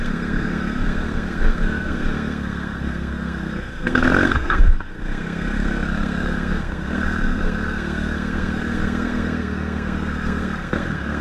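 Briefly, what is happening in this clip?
Dirt bike engine running steadily as the bike is ridden along a rough dirt trail, with small rises and falls in revs and the chassis clattering over bumps.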